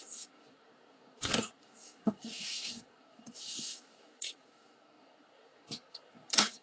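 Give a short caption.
Box cutter slicing the packing tape on a cardboard box in several short strokes, with cardboard handled and knocked between them.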